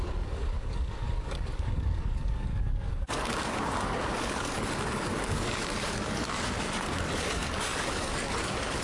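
Motorcycle riding heard through a helmet-mounted action camera: a heavy low rumble of wind and engine. About three seconds in it cuts abruptly to a steady, rushing hiss.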